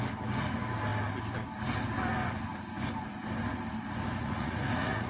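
Tatra truck's diesel engine working hard under heavy throttle in deep mud, its drone swelling and easing several times.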